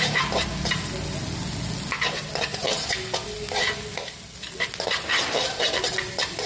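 Sliced lemongrass and chilli sizzling in hot butter and oil in a metal wok, stirred with metal tongs that tap and scrape against the pan many times, with a brief lull about four seconds in.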